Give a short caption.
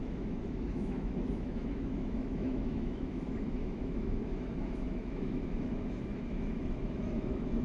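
Moscow Metro 81-760A/761A "Oka" train running between stations, heard from inside the car: a steady, loud rumble of the car and its wheels on the rails, with a faint whine above it.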